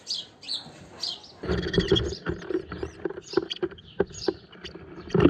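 House sparrows chirping in short repeated calls. From about one and a half seconds in, rapid scratching and knocking sets in, with the chirps going on over it, as the birds move about on the straw nest inside the cardboard nest box.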